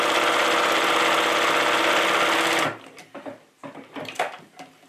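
Bernina domestic sewing machine running steadily at speed, zigzag stitching through gathered cotton fabric, then stopping suddenly about three seconds in. A few faint clicks and rustles follow.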